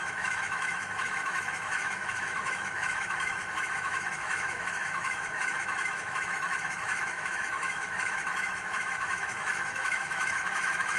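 Sound decoder of an HO-scale DF5 model locomotive (ESU LokSound 5) playing a recording of the real DF5 diesel prime mover notching up, heard through the model's small onboard speaker. It runs steadily and grows a little louder near the end.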